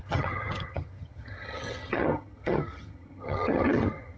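Plastic food tubs being set down and shuffled on the glass shelves of an open refrigerator: a string of knocks and clatters, the loudest about two seconds in and again just before four seconds.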